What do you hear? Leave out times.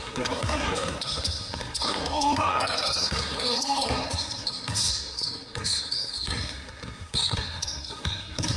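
Basketball game in a large sports hall: a ball dribbled and bouncing on the wooden court.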